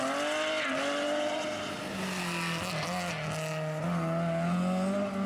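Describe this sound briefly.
Rally car engines driven hard past the spectator, revving up and dropping back again and again as the cars accelerate and shift gear.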